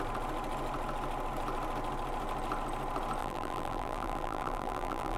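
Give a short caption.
Bernina domestic sewing machine running at speed while free-motion quilting.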